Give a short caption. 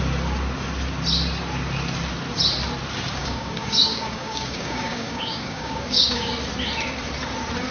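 Honeybees buzzing around flowers.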